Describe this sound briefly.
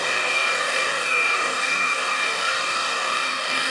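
A leaf blower running steadily, blowing a strong stream of air straight up: an even rushing of air with a steady high whine.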